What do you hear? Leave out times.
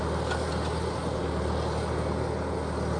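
Fendt 415 Vario tractor's four-cylinder diesel engine running steadily under ploughing load as it pulls a Kverneland ED85 four-furrow plough.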